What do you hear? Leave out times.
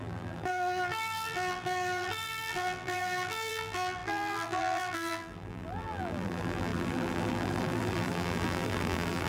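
Indonesian tour buses' telolet basuri horns playing quick multi-note tunes, the notes stepping up and down in several bursts.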